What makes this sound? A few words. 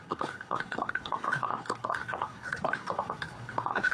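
film canister rocket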